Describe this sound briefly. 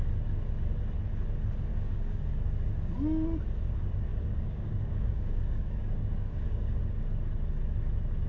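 Truck diesel engine running steadily, heard from inside the cab as a low drone.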